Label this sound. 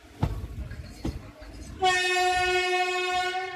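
train horn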